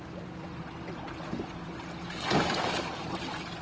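Water splashing in a boat's live well as a large catfish is grabbed and lifted out, loudest a little over two seconds in, over a steady low hum.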